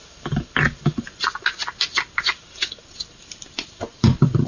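Paper and craft materials handled on a work mat: a string of small taps, clicks and paper rustles, with a louder knock about four seconds in.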